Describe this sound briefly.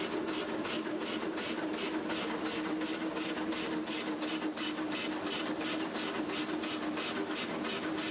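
Shay geared steam locomotive working under steam, heard from inside the cab: a rapid, even exhaust beat over a steady hum.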